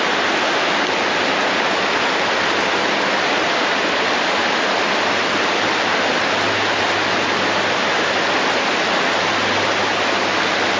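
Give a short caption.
Shallow creek water rushing steadily over a small rock ledge and through a riffle.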